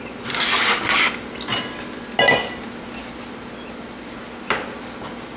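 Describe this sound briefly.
Stainless steel mixing bowl handled on a wooden counter.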